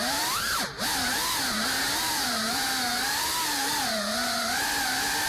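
FPV racing quadcopter's motors whining, the pitch wavering up and down with the throttle. About a second in the whine dips sharply and swoops back up, and it dips again at the very end.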